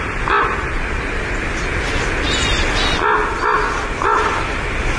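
Common ravens calling: five short, hoarse croaks, two near the start and three more a little past the middle.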